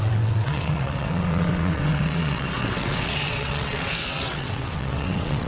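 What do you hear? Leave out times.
A mud truck's engine revving hard and held at high rpm as its tires spin through deep mud.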